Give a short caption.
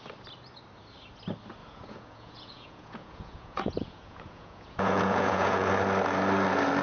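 A few light clicks over quiet outdoor sound.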